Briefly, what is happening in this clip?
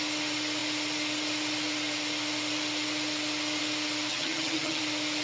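Nutribullet Combo blender's motor running its automatic extract cycle with the 32-ounce cup and extractor blade, blending a smoothie.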